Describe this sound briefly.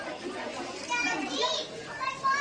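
Children's voices talking and calling out.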